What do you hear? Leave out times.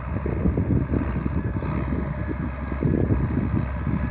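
IMT 5106 tractor's diesel engine running steadily under load as it pulls a disc harrow across ploughed ground, getting gradually louder as it draws near.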